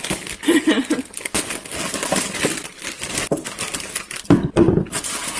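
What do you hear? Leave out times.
Plastic carrier bag and foil snack packets rustling and crinkling as they are unpacked by hand.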